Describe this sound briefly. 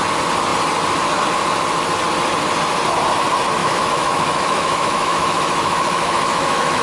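Machinery running steadily with a constant high whine over a loud, even hum.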